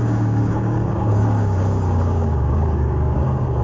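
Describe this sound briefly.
Dirt late model race car's V8 engine heard from inside the cockpit, its revs climbing and dropping back in repeated swells as the throttle is worked, over a steady low drone.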